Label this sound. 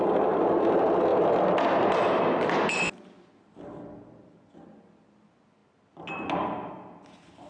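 rolling cylinder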